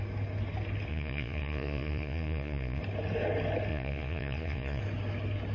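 A steady low mechanical hum under a faint even hiss.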